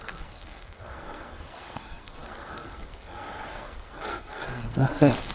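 Irregular crackling and rustling of dry grass and pine needles as a hand and a small folding knife work at the base of a mushroom on the forest floor. A voice comes in near the end.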